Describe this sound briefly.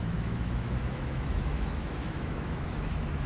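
Wind buffeting the microphone outdoors, a steady low noise.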